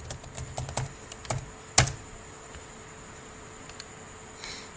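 Computer keyboard being typed on: a quick run of keystrokes over about two seconds, ending in one louder, sharper key hit.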